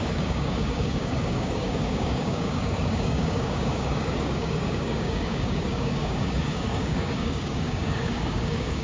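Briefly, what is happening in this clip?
Freight train of open-top gondola wagons rolling past.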